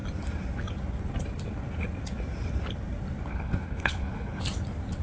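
A person chewing a quesadilla: soft chewing with scattered mouth clicks, the sharpest about three and a half seconds in, over a steady low hum.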